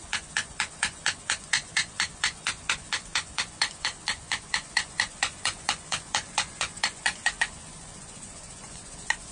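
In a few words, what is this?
chisel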